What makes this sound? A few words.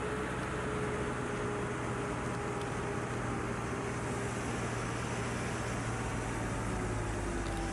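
skidder engine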